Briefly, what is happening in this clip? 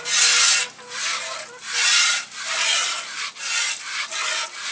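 Cow being milked by hand: jets of milk squirting from the teats into an aluminium bucket, a rhythmic hissing rasp with each squeeze, repeated over and over.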